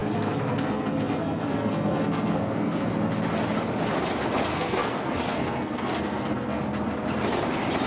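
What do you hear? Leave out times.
Cabin noise of a bus driving along the road: the engine hum rises and falls in pitch with speed, under steady road noise and rattles.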